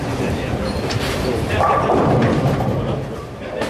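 Bowling alley sound: bowling balls rolling down the lanes with a low rumble and pins clattering, with a louder burst of clatter about two seconds in, over background chatter.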